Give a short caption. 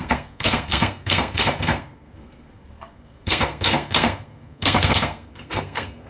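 Privileg 270T manual portable typewriter being typed on.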